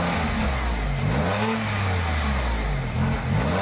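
2001 Porsche 911 Carrera's 3.4-litre flat-six revved while standing still: about four throttle blips, the engine note rising and falling each time.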